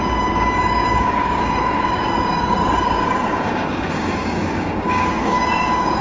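Tamiya Scania RC truck driving: a steady whine from its electric drive motor and gearbox, with one held high tone that breaks off for about a second partway through.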